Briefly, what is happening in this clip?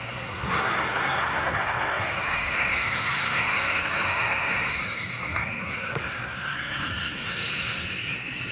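Hissing and rustling noise that swells and fades, over a faint steady hum.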